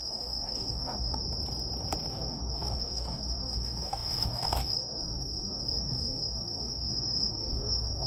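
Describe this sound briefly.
Night insects trilling in one steady, high-pitched, unbroken chorus.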